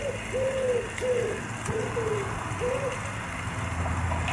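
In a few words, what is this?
pigeon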